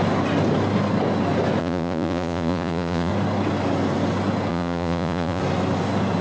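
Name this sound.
material handler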